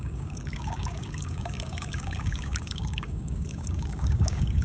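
Water trickling and splashing as a wet cast net is hauled up by hand out of shallow pond water, over a steady low rumble.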